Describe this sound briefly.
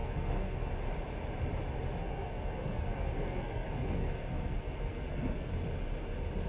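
Steady running noise of a moving passenger train, heard from inside the carriage.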